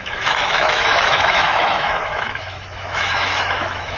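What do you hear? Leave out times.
Skis scraping over packed snow in two long hisses.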